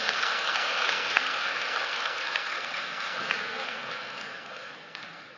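Audience applauding, the clapping starting at once and dying away over about five seconds.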